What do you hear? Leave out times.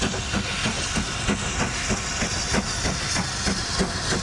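Steam exhaust beats and hiss from BR Standard Class 7 'Britannia' 4-6-2 No. 70013 'Oliver Cromwell', a two-cylinder locomotive, as it pulls away. The beats come in a steady rhythm and grow louder as it approaches.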